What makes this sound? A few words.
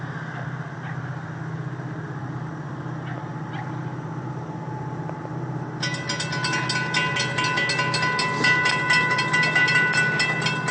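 crossing bell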